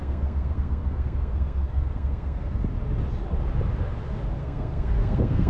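Outdoor shopping-street ambience: a steady low rumble under a noisy wash, with short clattering sounds near the end.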